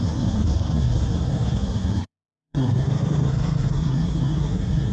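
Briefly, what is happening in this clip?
Steady outdoor insect drone, with a low rumble underneath and a few faint short chirps.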